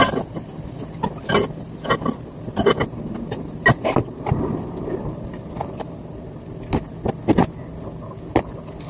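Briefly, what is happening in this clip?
Scattered clicks and knocks of kitchen utensils while cooking: a spatula tapping and scraping a frying pan on a gas stove and things set down on the counter.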